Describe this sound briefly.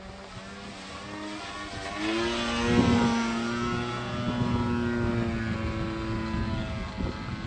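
Propeller engine of a Zero fighter plane flying past overhead.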